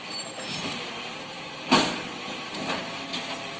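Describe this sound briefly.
Automated side-loader garbage truck working.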